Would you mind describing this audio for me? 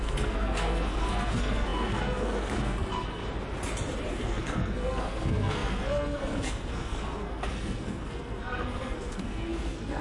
UK Supermarket Ambience
This is a snippet from the full length recording of my weekly shopping trip. This audio is just the bit where I was standing in the queue waiting.
Zoom H1, Roland In-Ear Mics, no filtering.
shopping, field-recording, uk